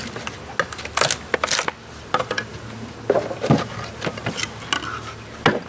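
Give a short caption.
Honeybees buzzing in a package of bees, with a series of sharp knocks, clicks and scrapes as the wooden package box and its lid are handled.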